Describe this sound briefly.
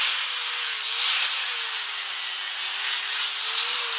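Angle grinder grinding the inside of a hand-forged steel cup, a steady loud grinding against the metal.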